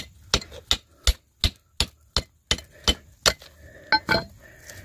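Small hammer striking a chunk of quartz held on a rock: about ten sharp, evenly spaced blows at about three a second, then a pause and two quick blows a little after four seconds in. The quartz is being broken open to look for gold inside it.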